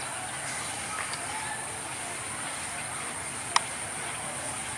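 Open-air station ambience: a steady high insect-like buzz with scattered faint bird chirps and far-off voices. One sharp click sounds a little under four seconds in.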